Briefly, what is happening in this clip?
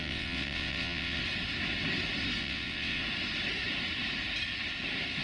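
Freight train rumbling away into the distance and fading, with a level-crossing warning bell ringing over it. As the train noise dies down.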